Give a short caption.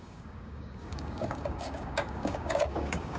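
Clicks and knocks of a truck's fuel door, filler cap and pump nozzle being handled.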